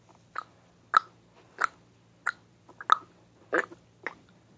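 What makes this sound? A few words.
mouth clicks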